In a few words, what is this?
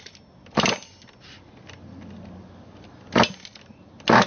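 nitro engine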